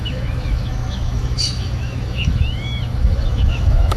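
Wind buffeting the microphone in a steady low rumble, with small birds giving short chirping calls several times.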